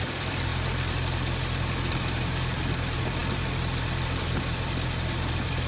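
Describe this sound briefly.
Ford Model T's four-cylinder engine running at road speed under heavy wind rush, heard from on board the open car.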